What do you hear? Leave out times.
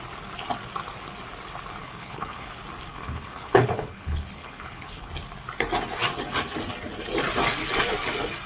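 Chilli sauce with chicken stock sizzling and bubbling in a wok.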